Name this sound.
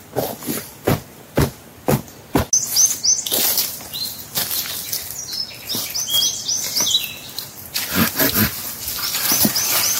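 hand saw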